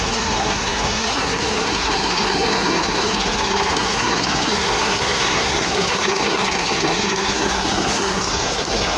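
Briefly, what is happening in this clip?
Massey Ferguson diesel tractor engine running while hauling a trolley heavily loaded with sand, so heavy that the tractor's front wheels lift off the ground.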